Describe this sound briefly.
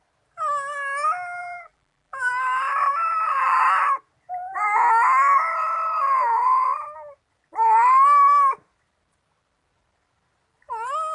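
Two domestic cats yowling at each other in an aggressive standoff.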